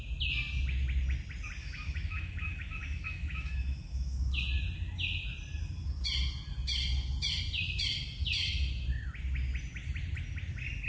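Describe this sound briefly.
A songbird calling in three bouts, each a quick series of short, sharply falling high notes. Under it runs a steady low rumble.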